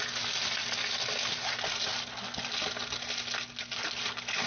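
Crinkling and rustling of a shipping mailer as it is torn open by hand, with irregular crackles throughout, a little louder near the end.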